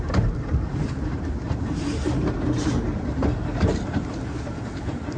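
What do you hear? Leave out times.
Carriage of a 15-inch-gauge miniature railway running along the track, heard from on board: a steady low rumble with irregular clicks as the wheels pass over rail joints.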